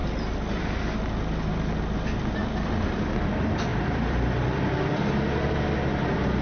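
Interior sound of a Volvo B10BLE single-decker bus on the move: its rear-mounted six-cylinder diesel engine runs steadily with a constant rumble of the body and road, the engine note climbing in the second half. A short click about three and a half seconds in.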